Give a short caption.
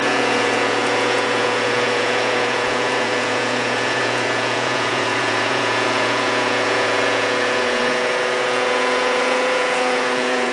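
Two Hoover upright vacuum cleaners, a Turbopower Boost and a Junior, running together at full power with a steady whine.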